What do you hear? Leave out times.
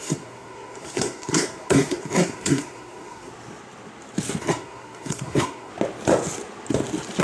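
A knife blade slitting and scraping along the packing tape of a cardboard box, in clusters of short sharp scratches and taps against the cardboard.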